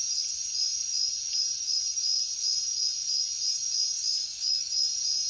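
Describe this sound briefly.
Steady high-pitched insect chorus.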